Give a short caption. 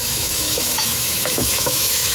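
Minced onion, garlic and shrimp sizzling in hot oil in a pot while a wooden spatula stirs them. The spatula makes irregular knocks and scrapes against the pan over the steady sizzle.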